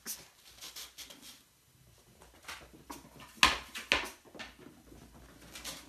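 Puppies moving about among plastic agility equipment on carpet: scattered light knocks and clatters, with two sharp, louder knocks close together about three and a half seconds in.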